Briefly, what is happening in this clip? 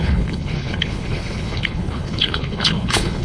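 A person eating hot stew: faint chewing with scattered small clicks.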